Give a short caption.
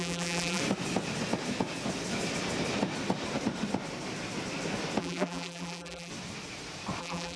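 Passenger coaches rolling past and away along the track, their wheels clacking over the rail joints.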